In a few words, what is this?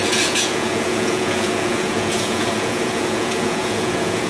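wok frying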